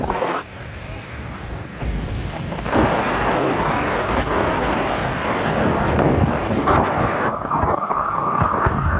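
Wind buffeting the microphone on a moving motorbike, over the rumble of the engine and road. The noise dips for a second or two just after the start, then comes back loud and steady.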